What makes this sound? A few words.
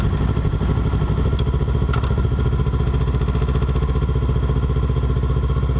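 motorcycle engine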